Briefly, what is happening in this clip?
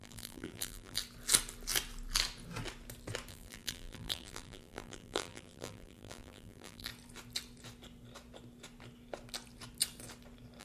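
A person chewing and biting food close to the microphone, with frequent sharp crunches.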